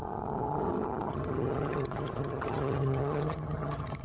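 Engine of an off-road 4x4 running, heard from inside the cab, its pitch rising steadily through the latter part as the vehicle accelerates over a rough grass trail. A few light knocks from the bumpy track.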